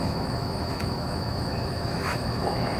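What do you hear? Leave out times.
Insects trilling steadily outdoors: one continuous high trill.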